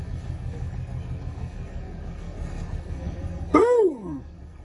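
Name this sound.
boat engine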